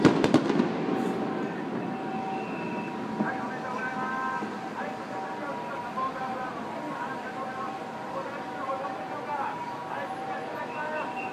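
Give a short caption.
Fireworks display.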